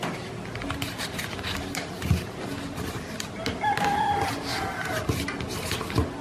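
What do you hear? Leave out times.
A sheet of A4 paper rustling and crackling as it is folded and creased by hand, with sharp taps and clicks from the creasing.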